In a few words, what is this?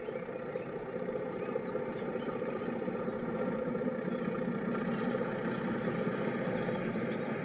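diesel locomotive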